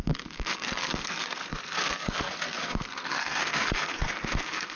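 A clear plastic bag crinkling and crackling in gloved hands as pieces of cauliflower mushroom are packed into it, with irregular sharp crackles.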